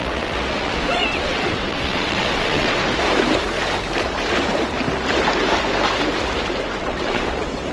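Shallow seawater splashing as a person wades in and starts swimming, over the steady wash of small waves. The splashing is strongest through the middle.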